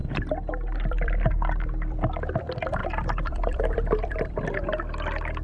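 Underwater camera sound of water moving and gurgling as a free diver swims, with a dense crackle of small clicks and a steady low hum underneath.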